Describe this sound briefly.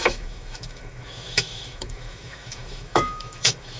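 Kitchen knife cutting peeled raw potatoes on a wooden cutting board. The blade knocks sharply on the board a dozen or so times at irregular intervals.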